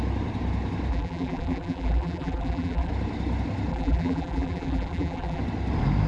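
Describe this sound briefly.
Komatsu WA470 wheel loader's six-cylinder diesel engine idling with a steady low throb.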